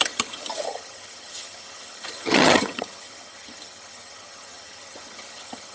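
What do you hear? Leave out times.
Handling noise from a 1/10-scale RC crawler's Cherokee body being held and turned by hand: scattered light clicks and rustles.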